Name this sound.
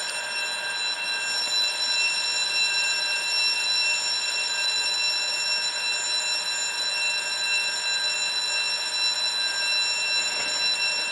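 train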